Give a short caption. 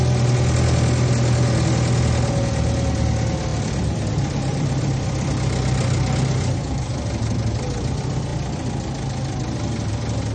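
A tractor engine running steadily with a low hum.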